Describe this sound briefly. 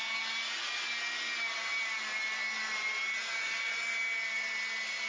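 Electric polisher with a foam pad buffing the paint of a car's front fender, its motor running with a steady whine.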